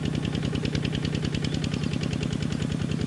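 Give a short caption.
A small engine running steadily with a fast, even chugging.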